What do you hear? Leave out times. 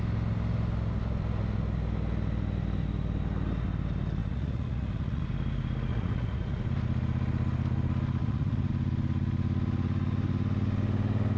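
Vehicle engine running steadily on the move, a loud low drone whose pitch shifts a little a few times.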